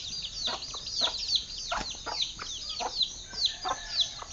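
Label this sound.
chicken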